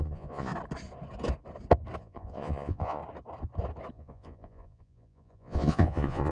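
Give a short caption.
Plastic air filter housing and a paper panel air filter handled right at the microphone: irregular scrapes, rubs and light knocks as the camera is set inside the box.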